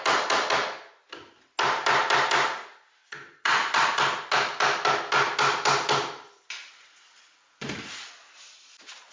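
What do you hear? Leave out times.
A rubber mallet tapping the wooden chair frame to drive the rail-to-leg joints home.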